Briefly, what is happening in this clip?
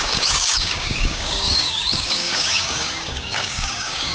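High whine of several radio-controlled trucks' brushless electric motors racing, overlapping and rising and falling in pitch as they throttle up and back off.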